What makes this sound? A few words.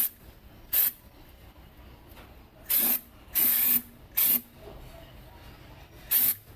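spray can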